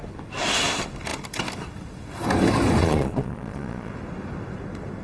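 An office window being opened: two noisy sliding movements, the first brief about half a second in and the second longer about two and a half seconds in, with a few clicks between.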